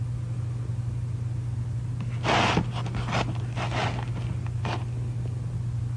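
Cardboard pizza box rustling and scraping as a slice of pizza is pulled free and lifted: four short scrapes starting about halfway through, the first the loudest. A steady low hum sits underneath.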